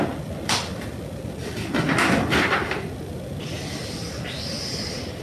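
Pen scratching on a paper notepad as a quick sketch is drawn. A few light handling clicks come first, then the faint, scratchy stroke of the pen about three and a half to five seconds in.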